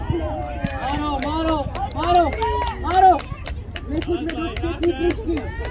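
Several voices calling and shouting across a football pitch, their pitch swooping up and down. From about a second in, a quick run of sharp taps, several a second, sounds under the voices.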